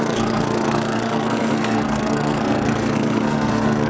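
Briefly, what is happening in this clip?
12 hp industrial/commercial Briggs & Stratton engine of a 1999 Murray rear-engine riding mower, running at a steady speed while mowing grass.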